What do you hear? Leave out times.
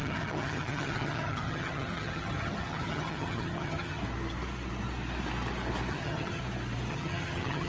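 Komatsu D20A bulldozer's diesel engine running steadily under load while pushing stone, with a few clanks.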